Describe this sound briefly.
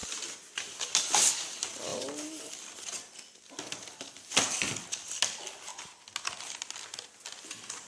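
Cardboard box and clear plastic tray of a trading-card collection box being handled and unpacked: irregular rustling, crinkling and light clicks and knocks.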